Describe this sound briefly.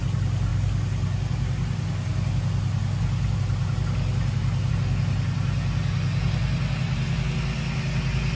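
A steady low mechanical hum, like an engine or motor running, is the loudest sound throughout. Under it, a thin stream of vodka trickles from the bottle through a metal funnel into a small oak barrel.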